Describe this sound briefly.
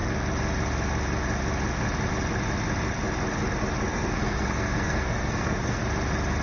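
1984 Ford LTD Crown Victoria's 302 V8 engine idling steadily, just after being started.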